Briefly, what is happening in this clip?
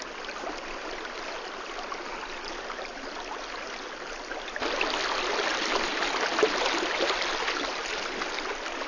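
Close-up river water rushing and splashing over rocks at the bank's edge, picked up by a shotgun microphone pointed down at the surface.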